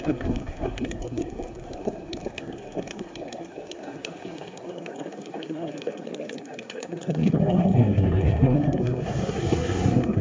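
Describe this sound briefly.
Underwater sound of scuba regulator exhaust bubbles.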